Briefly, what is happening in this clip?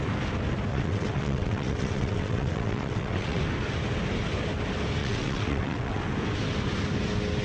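Motorcycle engine at steady cruising revs, heard from the rider's own bike, under heavy wind rush on the microphone.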